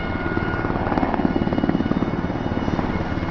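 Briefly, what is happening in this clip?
A UH-60 Black Hawk helicopter flying with its rotor running and a steady turbine whine, growing louder as it comes closer.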